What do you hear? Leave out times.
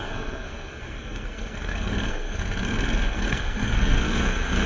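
Copperhead surface-drive mud motor running hard as it pushes a flat-bottom boat through marsh vegetation, its level swelling and dipping as the load changes.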